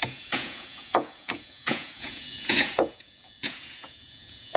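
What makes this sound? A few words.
chopping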